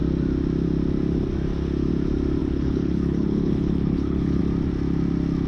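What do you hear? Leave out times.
Hawk 250 dual-sport motorcycle's single-cylinder engine running under way, its pitch breaking and resetting with several gear shifts. The valve lash has just been adjusted; the owner finds it smoother but thinks it may still be slightly off.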